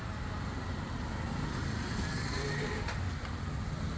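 Street traffic noise: a steady low rumble of passing engines, with a single click about three seconds in.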